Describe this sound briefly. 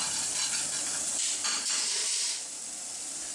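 Chopped garlic sizzling in a frying pan on a gas burner, stirred and scraped with a metal ladle in repeated strokes.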